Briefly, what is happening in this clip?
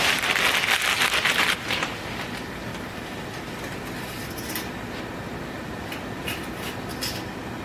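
Stovetop cooking.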